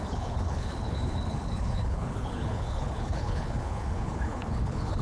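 Open-air background noise: a steady low rumble, with a few faint high chirps over it.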